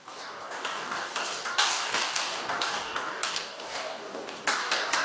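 Table tennis balls clicking off paddles and table in play: a quick, irregular run of sharp clicks, several a second, starting a moment in.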